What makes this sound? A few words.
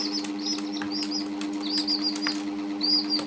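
chick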